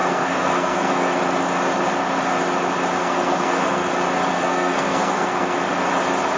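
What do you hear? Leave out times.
Elliot Concord 450 engine lathe running with its spindle and chuck turning and no cut being made: a steady hum from the headstock drive, made of several fixed tones at an even level.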